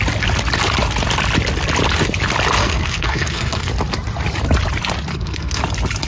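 Small live fish being handled in a wet mesh net at the water's edge: water splashing and trickling, with many short wet slaps and clicks from the fish and the net.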